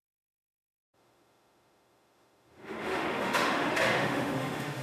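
Casters rolling across a concrete shop floor, a loud rough rumble that starts a little over halfway through, with a couple of sharp knocks.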